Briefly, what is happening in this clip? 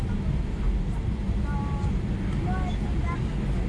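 Steady low rumble in the cabin of an Airbus A320-214 taxiing after landing: its CFM56-5B engines at idle and the wheels rolling over the taxiway.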